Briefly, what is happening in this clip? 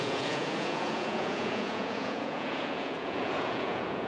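Twin-engine jet airliners passing low overhead on landing approach. The first jet's engines go over with a high whine that falls in pitch and are loudest just as it passes. After a sudden cut, an Air France Boeing 777 with its gear down builds in loudness as it comes overhead.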